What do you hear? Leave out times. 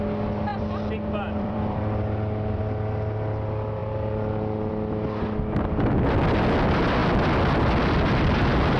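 Tuk tuk engine running steadily at speed, a constant drone heard from inside the open passenger cabin.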